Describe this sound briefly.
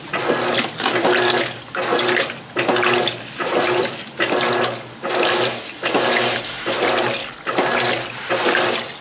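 Electrolux LAC12 top-load washing machine agitating a full tub of water and bedding with its four-blade agitator.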